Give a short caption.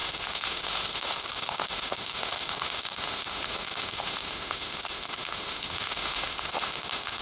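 A brush in its plastic packaging crinkling and crackling close to the microphone: a dense, continuous patter of fine crackles.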